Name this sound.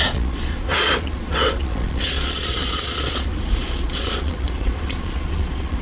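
eating noodles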